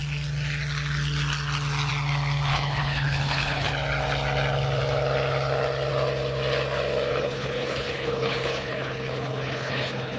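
Supermarine Spitfire Mk VC's Rolls-Royce Merlin V12 engine at take-off power as the fighter runs along the grass, lifts off and climbs away. Its pitch drops as it passes, and it is loudest midway before easing off slightly near the end.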